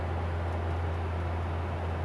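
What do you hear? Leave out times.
Steady cockpit noise of a Bombardier Q400 turboprop in cruise: a constant low propeller drone under an even rush of airflow and air-conditioning noise.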